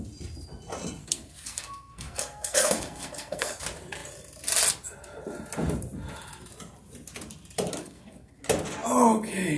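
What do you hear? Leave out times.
Scattered clicks, taps and rustles of electrical wires being handled and twisted together by hand at a metal junction box.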